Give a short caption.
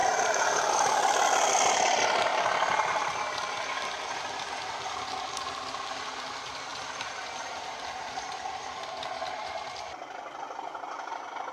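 Bachmann Class 37 model locomotive's Loksound Select sound decoder playing a Class 37 diesel engine sound through an upgraded megabass speaker under the roof fan.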